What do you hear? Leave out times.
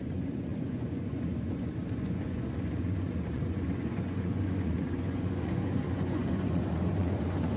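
Rice combine harvester's engine running with a steady low drone, growing gradually louder.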